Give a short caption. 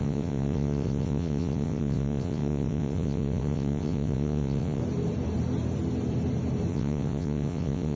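Turboprop airliner's engine and spinning propeller droning steadily, heard from inside the passenger cabin. The pitch holds steady throughout.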